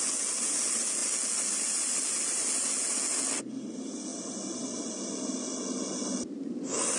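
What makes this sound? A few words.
hiss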